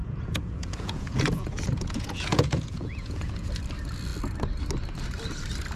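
Sharp knocks and taps of fishing tackle against a plastic kayak, the loudest about two and a half seconds in, over a steady low rumble. From about four seconds in, a spinning reel is wound in with a faint whir.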